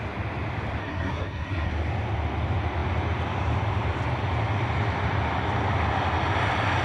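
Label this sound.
jet engine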